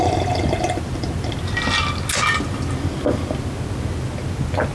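A person drinking from a mug: faint sips and swallows, with a couple of short sharp clicks about halfway through.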